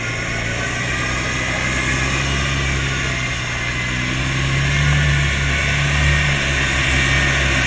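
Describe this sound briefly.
A Jeep concept's engine running at low speed as it crawls over a rough trail and slickrock, its note swelling and easing several times as the throttle is worked.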